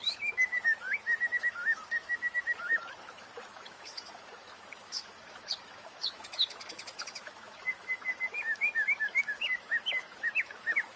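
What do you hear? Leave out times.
White-rumped shama singing: a long run of varied whistled phrases that slide up and down, broken by short pauses, with a few harsher buzzy notes mixed in.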